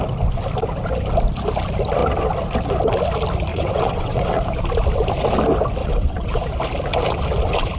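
Sea water lapping and trickling against the hull of a small outrigger boat, over a steady low rumble, with a few sharp clicks near the end.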